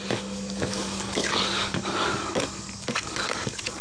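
Plastic stretch-wrap film on a firewood bundle being handled: crinkling and rustling with scattered light clicks and taps, over a faint steady hum.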